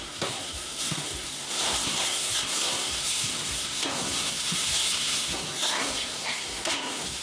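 Meat sizzling on a hot barbecue grill: a steady hiss with scattered crackles and pops, which grows louder about one and a half seconds in.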